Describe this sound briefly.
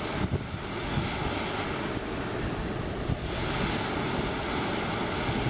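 Small waves breaking and washing up onto a sandy beach in a continuous surging wash, with wind buffeting the microphone.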